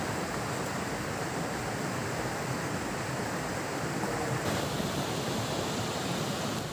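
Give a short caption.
A river rushing: a steady wash of flowing water.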